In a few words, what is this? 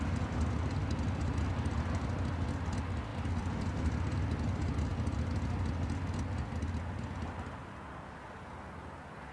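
motorcycle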